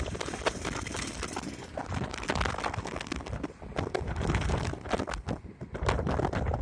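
Wind buffeting the microphone: a loud, uneven, gusty rumble.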